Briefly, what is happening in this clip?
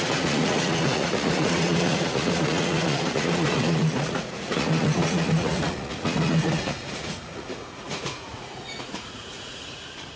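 Freight train tank wagons rolling past close by.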